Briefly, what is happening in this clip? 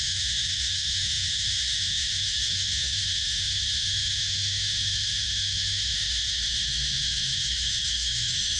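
Daytime insect chorus: a steady high-pitched drone with a fast, even pulse.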